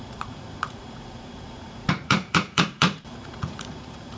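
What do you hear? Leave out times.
Sharp taps during hand leatherwork on a wallet strap.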